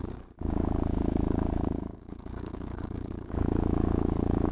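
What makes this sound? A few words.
cat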